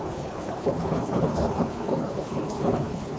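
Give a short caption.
Steady rain with rolling thunder.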